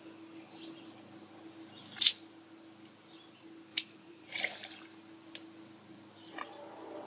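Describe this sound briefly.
A few sharp drips of liquid.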